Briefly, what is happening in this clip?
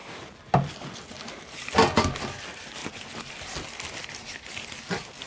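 Gloved, oily hands rubbing olive oil over a whole peeled pineapple in a stainless steel tray: soft wet rubbing and handling noise with several sharp knocks as the fruit and tray are moved.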